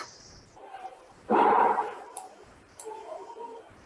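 A single short dog bark about one and a half seconds in, the loudest sound here, with a few faint clicks around it.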